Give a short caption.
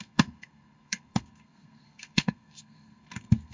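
Plastic LEGO bricks and plates clicking and snapping together as they are pressed onto each other and handled.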